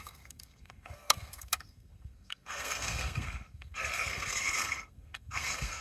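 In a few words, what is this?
RC loader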